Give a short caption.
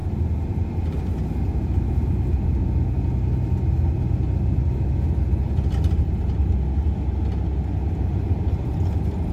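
Bus driving at road speed, heard from inside on the upper deck: a steady low engine and road drone, with a few brief rattles from the bus's fittings.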